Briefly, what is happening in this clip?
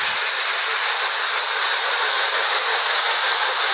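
Toy electric trains running on metal track.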